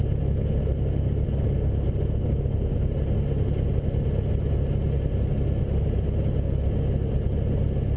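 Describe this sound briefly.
Helicopter in flight heard from inside the cabin: a loud, steady, unbroken drone of rotor and engine, with thin steady high tones above it.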